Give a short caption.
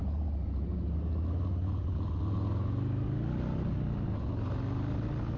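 Cruiser motorcycle's engine running under way with wind and road noise.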